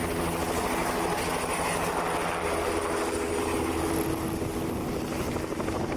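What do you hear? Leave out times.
Bell 505 Jet Ranger X helicopter hovering low: the steady beat of its two-bladed main rotor over the high whine of its single turboshaft engine.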